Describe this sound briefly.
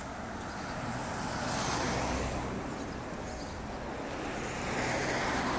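Two cars passing by on the road, each a swell of engine and tyre noise that rises and fades away.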